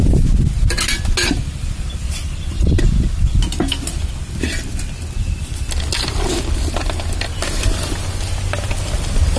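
Quartered ivy gourd pieces tossed and turned by hand in a large metal bowl: a soft rustle with scattered, irregular light clicks and clinks as pieces knock against each other and the bowl.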